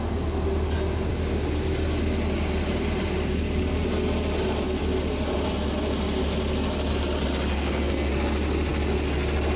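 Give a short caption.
Engine of a 5–6 ton tandem road roller running steadily while it compacts an aggregate base, a continuous low drone.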